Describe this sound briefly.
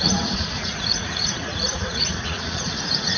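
Baya weavers chattering, with many quick high chirps overlapping.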